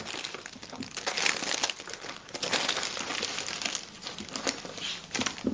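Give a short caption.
Plastic packaging crinkling and rustling as cherry tomatoes are taken out of their packet.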